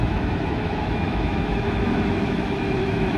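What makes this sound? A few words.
subway train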